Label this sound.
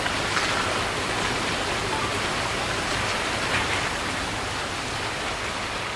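ambient noise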